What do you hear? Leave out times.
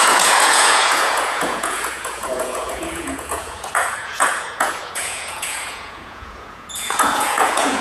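Table tennis rally.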